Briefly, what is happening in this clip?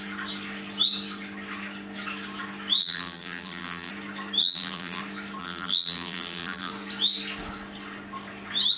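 Chaffinch calls.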